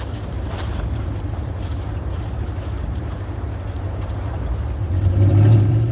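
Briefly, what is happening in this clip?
An old Cadillac hearse's engine running with a steady low rumble.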